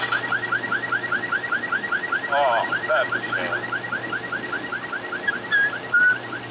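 A car alarm sounds a fast, repeating rising chirp, about four or five a second, and cuts off about six and a half seconds in. It is heard through a television's speaker.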